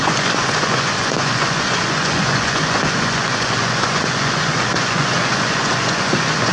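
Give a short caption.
Steady rain falling, an even hiss with frequent separate drops ticking sharply against nearby surfaces.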